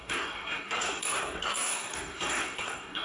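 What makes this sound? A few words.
woodworking tool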